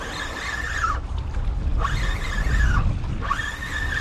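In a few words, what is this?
fishing reel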